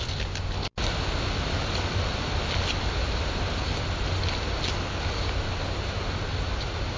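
Steady hiss and low hum of a trail camera's recording, with a few faint clicks, the sharpest about four and a half seconds in. The sound drops out for an instant about half a second in.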